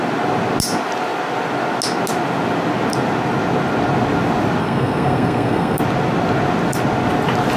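Nail nippers snipping through the thick, curled edge of an ingrown toenail: one sharp click about a second in, then a few fainter clicks, over a steady room hum.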